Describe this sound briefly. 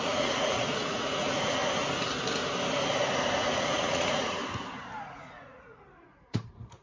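Miele Triflex HX1 Pro cordless stick vacuum running steadily over a wooden floor, picking up crumbled cookie, with a few sharp ticks along the way.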